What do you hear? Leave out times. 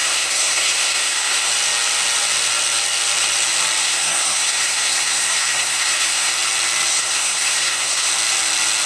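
Electric angle grinder with an abrasive cutoff wheel cutting through 3/16-inch steel, running steadily under load with the hiss of the wheel biting the metal.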